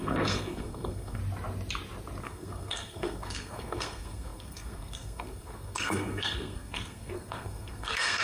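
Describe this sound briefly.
Close-miked eating sounds.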